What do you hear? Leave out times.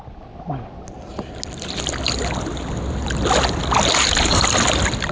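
Sea water sloshing and splashing close to the microphone at the surface, with irregular knocks and heavy low rumbles as waves wash over and bump it.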